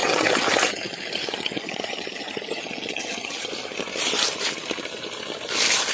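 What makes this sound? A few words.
water spout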